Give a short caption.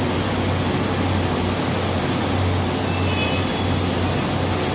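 Wirtgen W 150 CF cold milling machine working, its diesel engine's steady low drone under load mixed with the dense grinding of the cutting drum milling asphalt.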